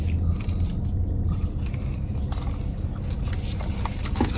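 A person chewing food with small wet clicks and crunches, over a steady low hum.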